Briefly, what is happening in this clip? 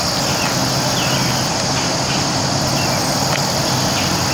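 Steady chorus of insects such as crickets, a continuous high trill, with a few sharp isolated clicks scattered through.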